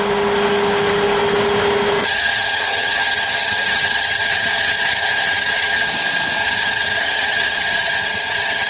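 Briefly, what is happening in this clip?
DeWalt DCD709 cordless drill in first (low) gear, its motor running steadily under load as a 13 mm bit bores into a steel square tube.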